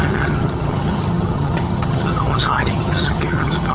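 A person whispering softly over a steady low rumble, with a few light clicks.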